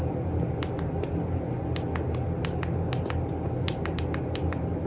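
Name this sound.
clicks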